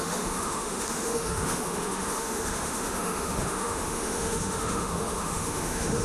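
Wind turbine running: a steady hum from the nacelle, with a regular swell a little under once a second as the blades sweep round.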